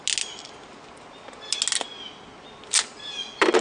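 Sharp clicks and rattles of a ratcheting wire crimper being handled, in four short bursts, the second and the last each a quick run of clicks.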